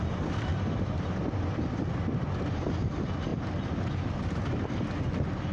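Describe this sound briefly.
Steady drone of a moving bus heard from inside: engine, tyre and wind noise blended into one even rumble, with no clear changes.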